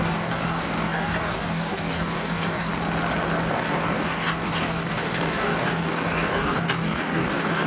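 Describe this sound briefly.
Freight train of boxcars rolling past: a steady rumble and clatter of steel wheels on rail.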